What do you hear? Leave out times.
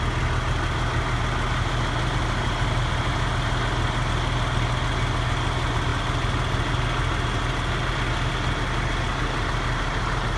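Vac-Con vacuum truck's blower and engine running under load with a steady, loud drone.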